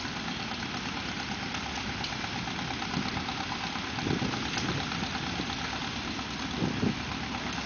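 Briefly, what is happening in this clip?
Small antique farm tractors and riding garden tractors running as they drive past in a slow procession, a steady mix of engine noise with a few short louder swells.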